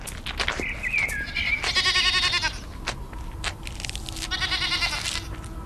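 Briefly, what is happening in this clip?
Goats bleating, about five quavering bleats spread out.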